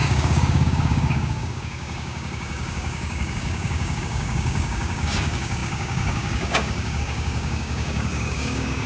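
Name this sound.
sprayer engine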